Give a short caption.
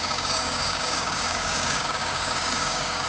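Wood lathe running steadily, with a hand chisel cutting a spinning wooden blank and scraping off shavings.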